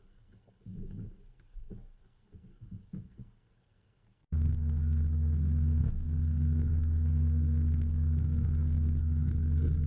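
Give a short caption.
Bass boat running fast across open water: a loud, steady engine drone held at constant speed, with water rushing past the hull and wind on the microphone.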